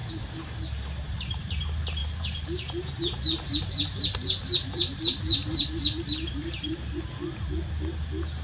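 A chicken clucking in a steady low rhythm, about three clucks a second, with a fast run of short high peeps from about two and a half to six and a half seconds in.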